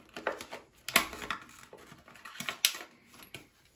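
Clear plastic blister packaging crackling and clicking in the hands as it is opened and a brass ceramic-disc tap spindle is taken out. The crackles come irregularly, loudest about a second in and again just before three seconds.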